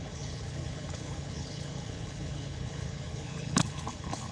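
Steady low outdoor background rumble, with one sharp click about four seconds in.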